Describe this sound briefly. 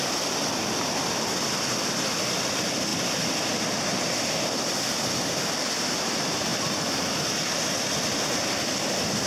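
Sea surf breaking and washing up a sandy beach: a steady rush of water.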